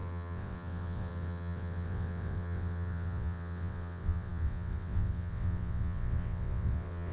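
Heavy diesel lorries running at low speed as they drive slowly past. A Scania tractor unit is approaching. Its deep, uneven low rumble grows louder in the second half.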